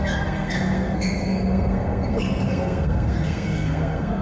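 Several short, high squeaks of sports shoes on an indoor court floor, about one a second, over a steady low hum in a large hall.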